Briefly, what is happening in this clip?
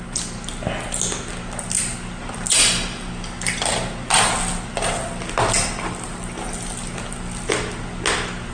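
Eating sounds: chewing and lip smacking while eating chicken feet adobo and rice by hand, in irregular short bursts over a faint steady low hum.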